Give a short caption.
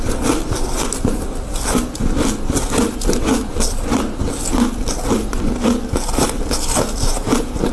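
Ice being bitten off a block and chewed, a dense run of sharp crunches one after another.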